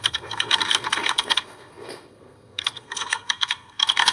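Computer keyboard typing: rapid key clicks in three quick bursts, with short pauses between them.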